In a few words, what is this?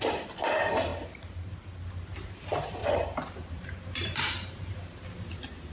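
styrofoam cup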